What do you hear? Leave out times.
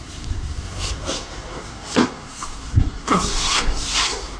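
Several sharp pops of spinal joints cracking under the weight of a massage therapist standing and stepping on a person's back.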